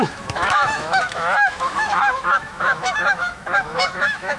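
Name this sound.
goose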